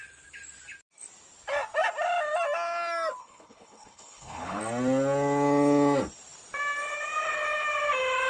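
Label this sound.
animals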